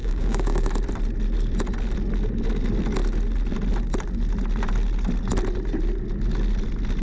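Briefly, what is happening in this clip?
Mountain bike being ridden over rough ground, heard through a bike-mounted action camera: loud, steady wind rumble on the microphone, with constant rattling and crackling from the tyres and frame.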